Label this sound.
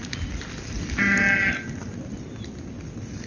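goat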